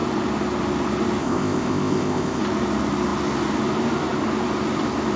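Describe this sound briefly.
JCB backhoe loader's diesel engine running steadily under hydraulic load as the backhoe arm digs, a constant hum, with a few sharp knocks scattered through it.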